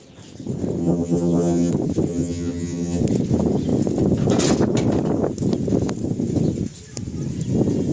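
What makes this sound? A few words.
wind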